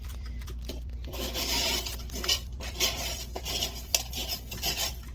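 Rocks in a turtle tank being moved and rearranged by hand, clinking and scraping against each other, with a longer scraping rustle about one and a half seconds in and scattered sharp clicks.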